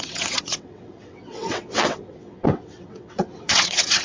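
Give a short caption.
Trading card packs and boxes being handled: paper and foil wrappers rustling, crinkling and tearing in two spells, with a few sharp taps of card stock between them.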